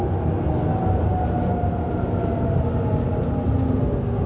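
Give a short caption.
Duewag B80D light-rail car running: a steady rumble of wheels on track under the whine of its traction drive.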